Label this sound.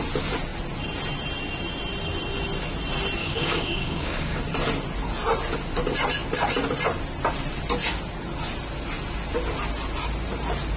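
spatula in pan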